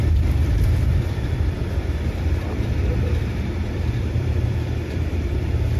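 Steady low outdoor rumble, with a few faint crackles of dry leaf litter near the start as a nine-banded armadillo roots through it.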